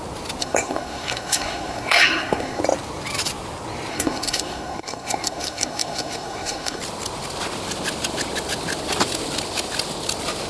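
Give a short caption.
Kitchen knife cutting raw vegetables by hand: chopping carrots on a wooden board and slicing potato into a steel bowl. Quick run of fine cutting clicks, with a few louder sharp clinks and knocks.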